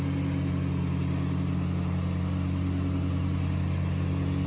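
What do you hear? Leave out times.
Twin piston engines and propellers of an Aero Commander L-26B in steady cruise, heard from inside the cockpit.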